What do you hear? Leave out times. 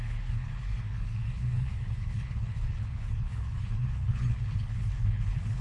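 Car engine and road noise heard from inside the cabin while driving: a steady low drone.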